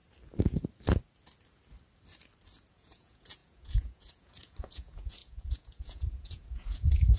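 Dry tree leaves and twigs rustling and crackling close by, a series of light crisp ticks, with a sharp click about a second in and a low rumble in the last two seconds.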